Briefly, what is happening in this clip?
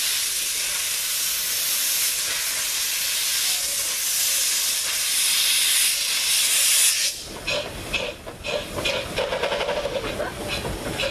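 Miniature steam locomotive letting steam jet from its open cylinder drain cocks.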